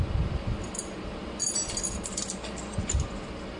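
Light metallic clinks and tinkling from the small parts of an opened voltmeter gauge being handled: its metal case, glass and rings. The clinks come in short clusters, with a few soft handling bumps between them.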